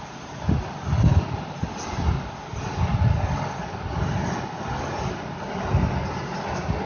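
Felt-tip sketch pen scratching on paper as small circles are drawn, in short repeated strokes, with low knocks and rumble underneath.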